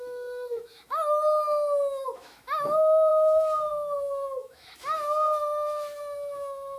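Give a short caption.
A young child imitating a wolf howl with the voice.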